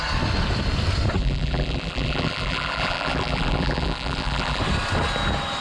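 John Deere tractor running steadily as it pulls a corn planter past close by, a continuous low engine rumble.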